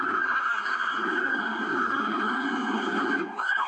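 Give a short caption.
Police car sirens sounding: a fast warbling yelp over a low blaring tone.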